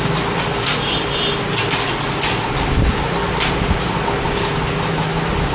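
Slow, irregular key presses on a desktop computer keyboard during touch-typing, a few short clicks a second at most, over a steady background hum; one heavier thump about three seconds in.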